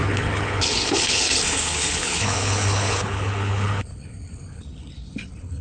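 Eggs frying in a pan: steady sizzling with one sharp pop about a second in. The sizzling cuts off suddenly at about four seconds, leaving a much quieter background.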